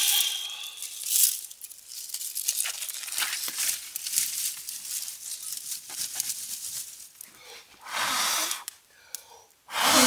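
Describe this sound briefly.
A man blowing hard into the smouldering embers of a brush fire to coax it into flame.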